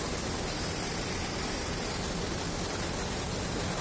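Steady rushing hiss of running water from a forest stream and waterfall, even and unbroken.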